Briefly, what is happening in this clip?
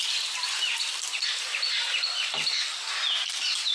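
Small birds chirping over and over in short falling notes, over close eating sounds: sharp clicks and smacks of fingers working rice on steel plates, and chewing.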